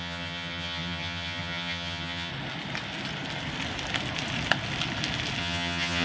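Ribeye steak searing in hot canola oil in a cast iron skillet over high heat: a steady frying sizzle with scattered sharp pops of spattering fat, one louder pop about four and a half seconds in.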